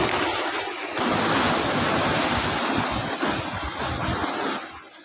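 Sea waves surging against a rocky shore, with wind buffeting the microphone. The rush eases off near the end.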